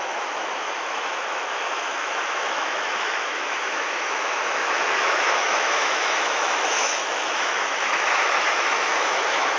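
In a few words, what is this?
ocean surf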